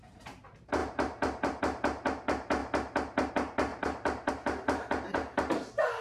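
A metal spoon knocking rapidly and evenly against a metal baking pan, about five knocks a second, starting about a second in, as brownie batter is spread in the pan.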